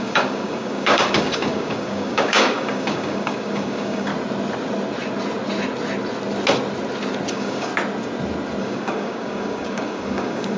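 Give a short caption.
Ragdoll kittens playing on a hardwood floor.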